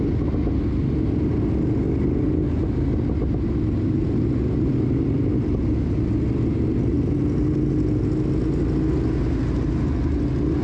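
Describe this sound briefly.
Ducati Monster motorcycle's L-twin engine running steadily, a loud, low, even drone with no sharp revs.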